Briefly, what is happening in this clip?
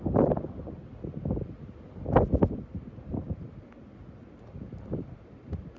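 Wind buffeting the microphone in irregular gusts.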